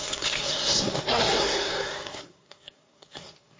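Foil trading-card pack wrapper being torn open and crinkled by hand, a crackly rustle that fades out about two seconds in; after that, only a couple of faint clicks.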